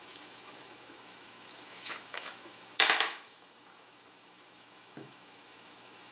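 Hands handling thin balsa sticks and small objects on a tabletop covered with waxed paper: light clicks and short scraping rustles, one sharper clack about halfway through, and a faint knock near the end.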